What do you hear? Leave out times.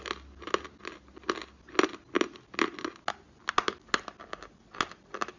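Lumps of white chalk being bitten and chewed close to the microphone, a fast run of sharp, dry crunches.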